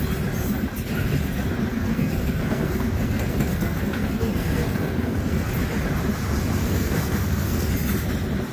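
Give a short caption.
Loaded coal hopper cars of a freight train rolling past: a steady, loud rumble of steel wheels on the rails, with intermittent clicks as the wheels pass over the rail joints.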